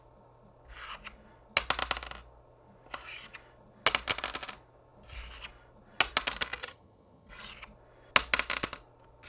Sound effects > Objects / House appliances
METLImpt-Blue Snowball Microphone, CU Tin Metal Bell, Drop Nicholas Judy TDC
A tin metal bell dropping.
Blue-brand, foley, metal, Blue-Snowball, tin, drop, bell